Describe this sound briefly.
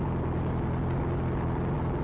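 Motor scooter engine idling at a steady pitch, picked up very loud and distorted by a camera mounted on the scooter.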